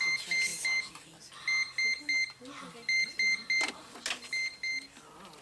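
Telephone keypad beeping as a number is dialled: eleven short beeps on one pitch, mostly in quick runs of three, with two sharp clicks about three and a half seconds in.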